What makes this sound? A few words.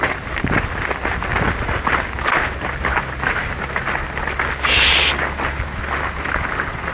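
footsteps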